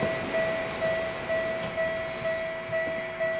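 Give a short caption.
Toyama Chiho Railway 14760 series electric train running.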